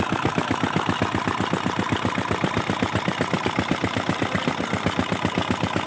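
A 16-horsepower Petter diesel engine runs steadily with a rapid, even chugging of about eight beats a second as it belt-drives a small tubewell pump.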